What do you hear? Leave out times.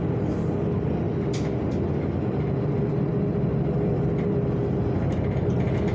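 A city transit bus running, heard from inside the cabin: a steady engine and drivetrain hum with a held mid-pitched whine.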